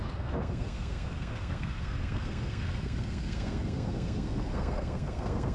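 Wind buffeting the camera microphone on a fast mountain-bike descent, a steady low rumble over the rattle of the bike and tyres on a dirt trail.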